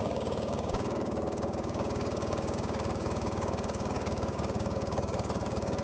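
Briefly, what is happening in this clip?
Small single-cylinder petrol engine of a wooden longboat running steadily under way, with water and wind noise.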